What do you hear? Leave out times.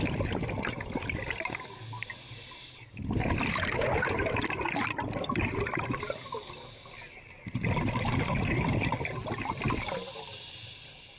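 Scuba diver's breathing underwater.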